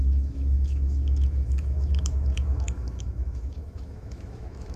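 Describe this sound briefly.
A black kitten crunching dry kibble.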